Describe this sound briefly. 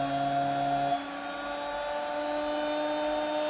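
DC drill motor spinning a CD at high speed.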